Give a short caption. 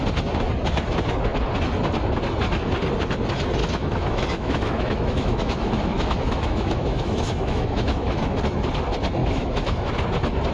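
Indonesian-built PT INKA passenger coaches of an express train running at speed, heard from an open coach window: a loud steady rumble of wheels on the rails with frequent clicks of the wheels over the rail joints.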